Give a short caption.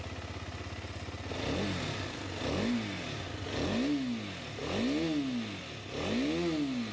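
Husqvarna Vitpilen 250's single-cylinder engine with its stock exhaust, idling in neutral.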